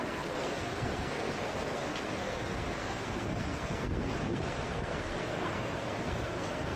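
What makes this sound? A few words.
wind and surf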